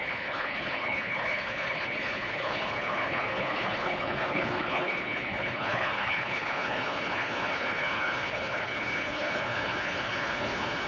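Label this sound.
jet engine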